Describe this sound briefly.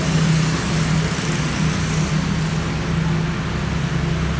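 Steady low mechanical hum with a faint hiss behind it.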